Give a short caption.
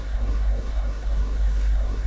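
Steady low electrical mains hum, with a stack of fainter, higher steady hum tones above it.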